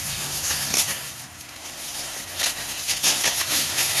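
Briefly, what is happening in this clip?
Plastic packaging crinkling and rustling as it is handled: a poly mailer being cut and pulled open and clear plastic bags being turned over and unwrapped, with irregular crackles throughout.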